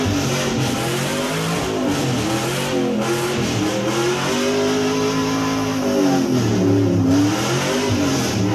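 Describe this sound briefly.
A 500 hp rock crawler's engine revving hard in a burnout, its pitch rising and falling again and again, with the 42-inch tires spinning on the concrete shop floor.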